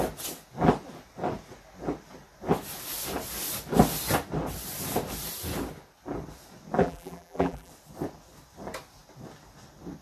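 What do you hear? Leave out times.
Inflatable vinyl rocking horse squeaking and rubbing under a rider.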